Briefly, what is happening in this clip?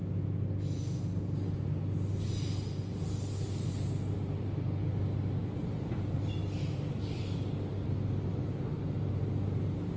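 MTR K-train metro car running between stations, heard from inside the car.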